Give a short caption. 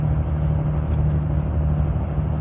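Deep, steady drone of a river boat's diesel engine, running evenly without change.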